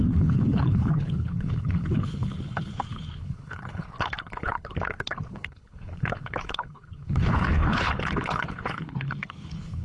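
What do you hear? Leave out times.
Scuba diver breathing through a regulator underwater.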